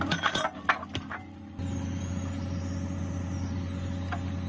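Excavator diesel engine running steadily at a low hum, with several sharp knocks in the first second and a half.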